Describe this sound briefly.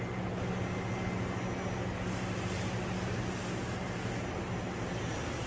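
Matsuura MC-510VG CNC vertical machining center running.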